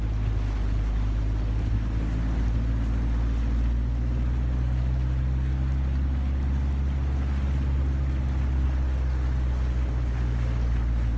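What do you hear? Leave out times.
Floodwater rushing and splashing along the side of a bus as it drives through a flooded street, over the bus engine's low steady drone.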